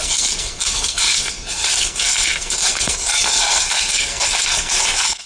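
Footsteps crunching and rustling through dry leaf litter and brush, an irregular run of crackles with one sharper snap about three seconds in, stopping abruptly near the end.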